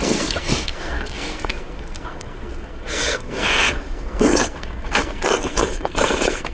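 Someone slurping thick sweet-potato glass noodles from hot-and-sour soup, several noisy sucking slurps with chewing between them.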